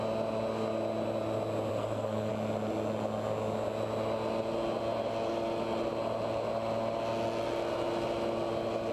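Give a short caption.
Electric motor and propeller of a HobbyZone Super Cub RC plane, heard from a camera on the plane, running steadily in flight: a buzzing hum at a near-constant pitch.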